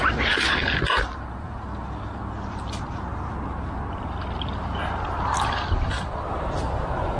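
Dry reed stems and clothing rustling and crackling against the camera for about a second, then a low steady background with a few scattered small clicks.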